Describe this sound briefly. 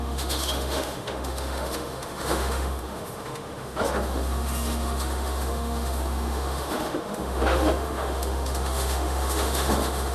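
Excavator diesel engine running steadily, with repeated cracks and crunches of building debris being smashed and moved during demolition.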